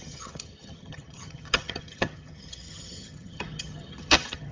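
A handful of sharp clinks and taps of tableware on steel serving dishes, the loudest near the end, over a low steady room hum.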